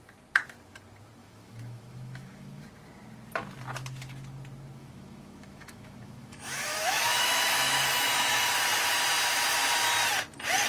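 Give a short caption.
Cordless drill/driver driving a screw into the plastic roll cage of an RC crawler kit. A few handling clicks come first.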